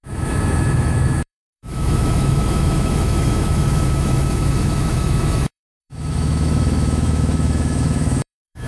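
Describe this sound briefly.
Steady drone of a helicopter's engine and rotors heard from inside the cabin.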